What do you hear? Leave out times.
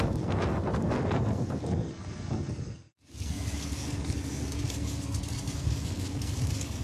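Strong wind buffeting a phone's microphone in uneven gusts.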